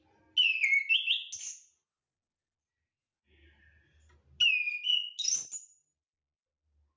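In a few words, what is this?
thrush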